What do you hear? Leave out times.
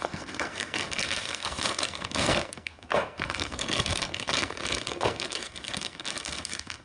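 Clear plastic packaging bag crinkling and rustling as it is handled and opened around a coiled HDMI cable, with a few sharp snaps.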